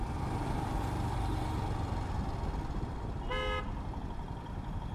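Royal Enfield Himalayan single-cylinder motorcycle engine running on the move, with steady road and wind noise. A vehicle horn toots once, briefly, a little past halfway.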